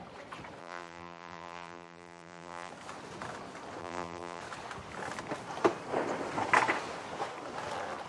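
Wind and water noise aboard a double-hulled voyaging canoe under sail, with a few sharp knocks from the deck about five and a half and six and a half seconds in. The sound cuts off just before the end.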